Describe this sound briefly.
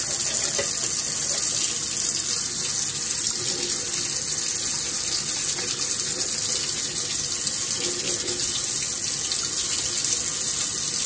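Tap water running steadily into a stainless steel sink as metal nail tools are rinsed and scrubbed under the stream.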